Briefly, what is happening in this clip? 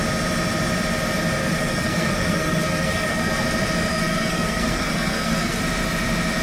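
Helicopter in flight heard from inside the cabin: a loud, steady drone of engine and rotors with a steady whine at several pitches over a low rumble.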